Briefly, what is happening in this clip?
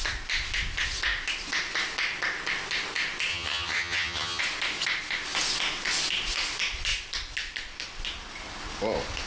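Head massage.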